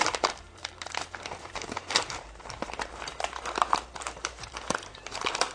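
An MRE pouch of toasted corn kernels being torn open by hand and handled, its stiff plastic-foil laminate giving off irregular crinkling and crackling with a tearing rip.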